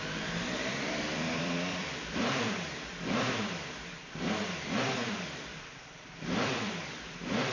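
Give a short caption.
Honda RC213V-S's 999 cc V4 engine at idle.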